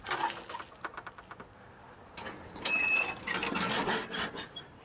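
The hood of a 1986 Ford F700 truck being unlatched and swung open: irregular metal clunks and rubbing, with a short squeak about three seconds in.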